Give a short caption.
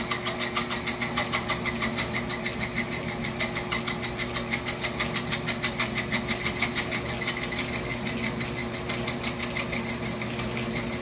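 Sherline mill's motor running steadily with a twist drill cutting into a cast linkage part, giving a fast, even chatter over the motor hum. The bit is enlarging a worn, oblong hole and is now cutting all the way around it.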